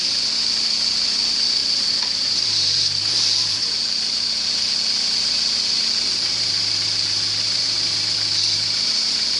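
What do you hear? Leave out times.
Case mini excavator's diesel engine running under hydraulic load as the boom and tracks work to climb it onto a flatbed truck.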